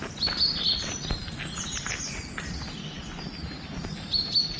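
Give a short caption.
Small birds singing in woodland: short, high chirps and trills in several separate phrases over faint background hiss.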